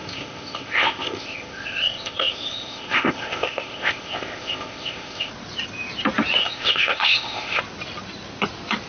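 Scattered light knocks and clicks of hand work, loudest about five and a half to seven seconds in and again near the end, with short bird chirps in the background.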